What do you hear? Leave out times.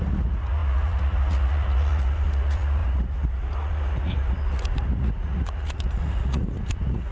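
Outdoor ambience with a steady low rumble of wind on the microphone, faint voices in the background, and scattered clicks.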